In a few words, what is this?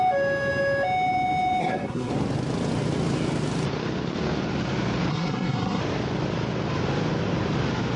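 siren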